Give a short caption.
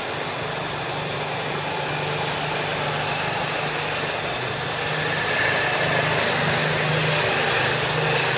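Road traffic with a steady low engine hum.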